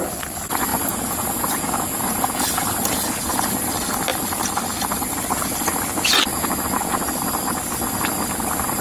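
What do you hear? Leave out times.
A pot of liquid boiling, a steady bubbling.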